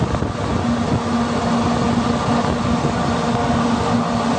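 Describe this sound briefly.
Strong blast of air from a Shinkansen car's underfloor exhaust vent, buffeting the microphone, with a steady fan hum running under the rushing air.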